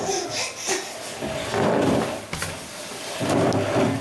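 Small IKEA side table pushed across a hardwood floor, its legs scraping and dragging in two loud pushes, about two seconds in and again near the end.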